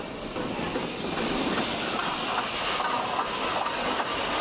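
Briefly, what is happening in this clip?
Durango & Silverton narrow-gauge steam train rolling past: a steady rumble and clatter of the cars on the rails. Late on, a short wavering tone stands out briefly over the clatter.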